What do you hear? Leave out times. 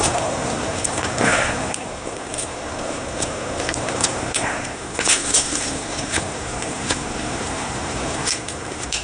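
Irregular sharp clicks and snaps over a faint hiss: a small campfire of damp wood crackling while a knife shaves and trims a branch into a skewer.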